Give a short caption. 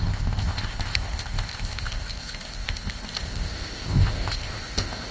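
Outdoor ambience on the water: uneven, gusty wind rumbling on the microphone, with faint water sounds and small scattered ticks.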